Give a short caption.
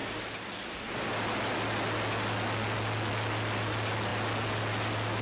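Harsh noise from a turntable-and-mixer improvisation: a loud, dense wall of hiss over a steady low hum.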